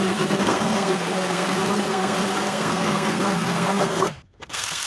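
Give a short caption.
Body hammer striking the welded seam of a sheet-steel truck door bottom over a dolly, planishing the weld flat: sharp metallic blows in irregular groups, some in quick runs.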